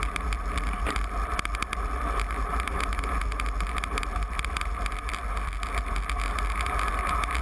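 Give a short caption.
Wind and road noise on a camera mounted at the handlebar of a road bike riding in a group: a loud, steady low rumble with a constant hum.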